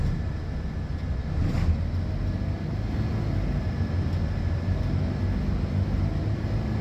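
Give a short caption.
Interior of a Scania K230UB city bus on the move: the rear-mounted diesel engine running under load, its pitch rising and falling as the bus speeds up and slows, with a steady faint high whine over it.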